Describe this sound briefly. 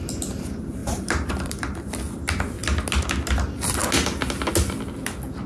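Typing on a backlit mechanical computer keyboard: irregular runs of key clacks with pauses between them.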